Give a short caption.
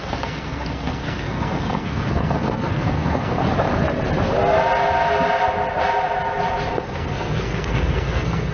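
Victorian Railways J class 2-8-0 steam locomotive J549 approaching.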